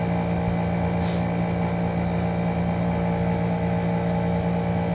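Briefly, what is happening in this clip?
Steady motor hum that does not change: a constant low drone with several higher steady tones above it.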